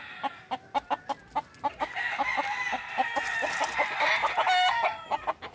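Roosters in their pens: a run of short clucks and ticks, a faint drawn-out crow in the middle, and a brief louder call near the end.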